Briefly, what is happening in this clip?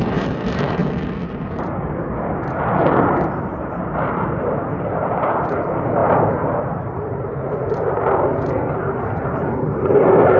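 Jet noise of an F/A-18 Hornet fighter making a display pass.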